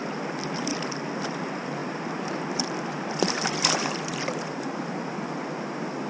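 A hand-held trout being released into shallow stream water: a brief cluster of small splashes and sloshes a little past the middle, over a steady rushing hiss.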